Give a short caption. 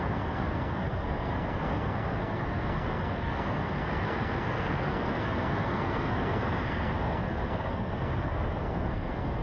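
Wind rushing over a roof-mounted camera on a car at track speed, mixed with the car's driving noise.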